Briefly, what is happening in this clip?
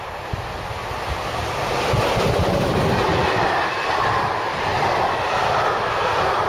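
An electric-hauled freight train of empty flat wagons passing at speed: a steady rolling rumble with the wheels clattering rhythmically over the rail joints.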